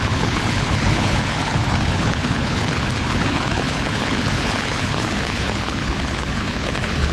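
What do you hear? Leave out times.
Steady rain falling on wet paving, an even hiss.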